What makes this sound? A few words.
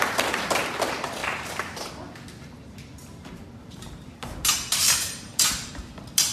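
sword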